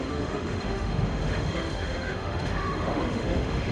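City street noise at a busy scene: a loud, steady low rumble of traffic or engines, with people talking in the background.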